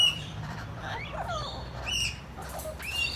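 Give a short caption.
Parrots calling, an Amazon parrot and wild Australian king parrots.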